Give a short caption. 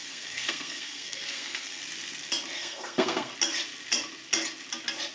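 Okra and onion frying in a kadhai, with a spatula stirring and scraping against the pan in irregular strokes over a steady sizzle.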